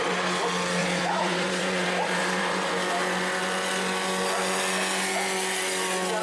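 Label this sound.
race car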